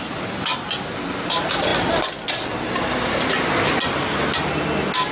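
Metal ladle repeatedly knocking and scraping against a wok as fried rice is stirred and tossed, with a sharp clang about two seconds in, over a steady hiss of the gas burner and frying rice.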